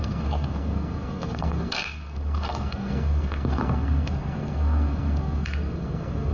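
Scattered plastic clicks and knocks from a flip phone and its back cover being handled, the loudest about two seconds in, over a steady low hum.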